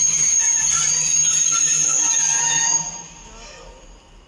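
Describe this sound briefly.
Freight train of open coal wagons rolling slowly, with a steady high-pitched squeal from the wheels over a low rumble.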